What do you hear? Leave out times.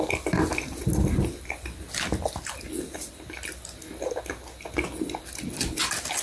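Close-miked chewing and crunching of KFC fries: irregular, fairly quiet mouth sounds and short crunches as someone eats.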